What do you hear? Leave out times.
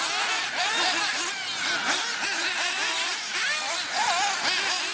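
Several 1/8-scale nitro RC buggy engines buzzing at high pitch, overlapping, each pitch rising and falling as the buggies accelerate out of corners and back off into them.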